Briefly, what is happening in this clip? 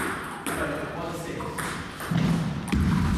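Celluloid-type table tennis ball ticking off bats and the table in a serve and rally, sharp separate clicks echoing in a hall, over background voices.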